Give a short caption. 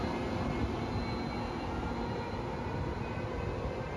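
Trenitalia E402B electric locomotive moving past at close range: a loud, steady running noise of wheels on rail, with a faint whine of several steady tones over it.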